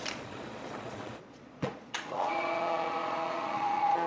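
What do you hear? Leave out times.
Irregular clicks, knocks and clatter of utensils and cookware at work in a restaurant kitchen.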